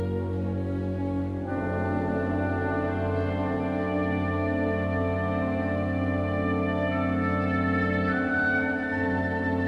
Südviertel, Essen, Deutschland - essen, philharmonie, alfred krupp concert hall, orchestra rehearsal
Im Alfred Krupp Saal der Philharmonie Essen. Der Klang einer Probe des Sinfonieorchesters Teil 1.
Inside the Alfred Krupp concert hall. The sound of a rehearsal of the symphonic orchestra.
Projekt - Stadtklang//: Hörorte - topographic field recordings and social ambiences